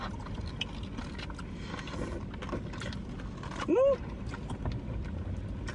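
Close-miked eating: a Crunchwrap with corn chips inside being chewed, a string of small crunches and mouth clicks. A hummed 'mm' of enjoyment about four seconds in, rising then falling in pitch, is the loudest sound.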